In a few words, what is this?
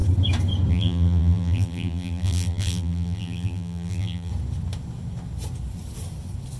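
bird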